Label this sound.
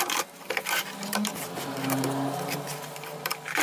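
sewing machine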